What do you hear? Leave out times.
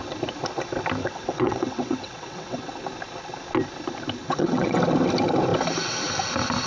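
A scuba diver breathing underwater, heard through the camera housing: a high hiss of inhalation through the regulator alternates with a rushing, bubbling surge of exhaled air. This makes about three breath cycles, with small clicks and knocks scattered throughout.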